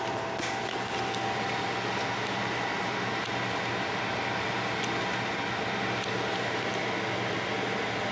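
Thin beef steaks sizzling in a hot frying pan: a steady hiss with scattered small pops, over a faint steady hum. Two sharper clicks about half a second in.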